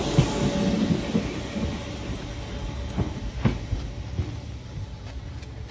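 Merseyrail Class 508 electric multiple unit pulling away, its wheels knocking a few times over rail joints. The rumble fades as the train draws off down the line.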